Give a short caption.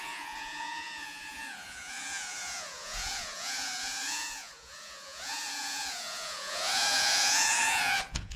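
FPV quadcopter's brushless motors whining, the pitch rising and falling with the throttle. It grows loudest as the drone comes in close.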